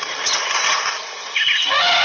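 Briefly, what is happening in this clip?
Birds chirping and calling densely in the trees.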